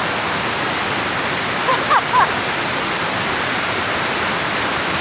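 Steady rush of a whitewater river and small waterfall, with a bird giving a few short chirps about one and a half seconds in.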